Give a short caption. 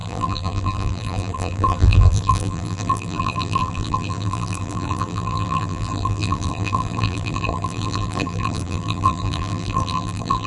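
Thin stream of water running from a tap while cats lap at it: many small wet ticks and drips.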